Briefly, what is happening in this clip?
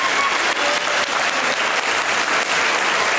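Audience applauding: dense, steady clapping from a crowd of many hands.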